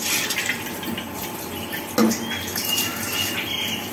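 Handfuls of soaked rice dropped into boiling, bubbling water in a steel pressure cooker, with wet splashing and dripping. A single sharp knock comes about two seconds in, and a ladle starts stirring the pot near the end.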